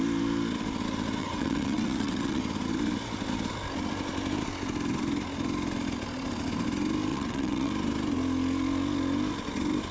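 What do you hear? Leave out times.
Off-road motorcycle engine running under throttle while being ridden, the revs rising and falling.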